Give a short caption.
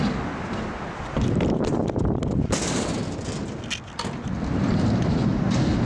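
Stunt scooter riding on concrete ramps: the wheels rumble in rolling stretches, broken by many sharp clacks and thuds of landings and of the deck and bars hitting the concrete.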